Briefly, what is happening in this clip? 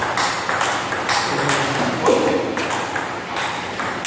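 Table tennis rally: the ball clicking back and forth off the bats and the table in a steady run of hits.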